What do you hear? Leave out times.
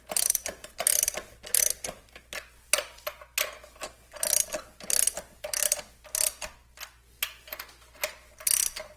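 Ratchet wrench clicking in quick runs of strokes with short pauses between them, working the bolts of a tractor's brake housing cover.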